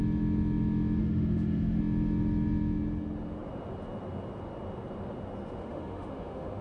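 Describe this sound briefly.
Jet airliner engines droning with several steady tones at takeoff climb power.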